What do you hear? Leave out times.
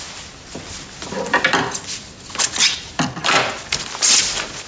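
Rustling and handling of cloth, irregular soft swishes and light knocks.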